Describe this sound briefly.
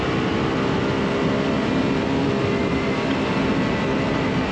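Zontes G155 Scrambler's 155 cc single-cylinder engine under way.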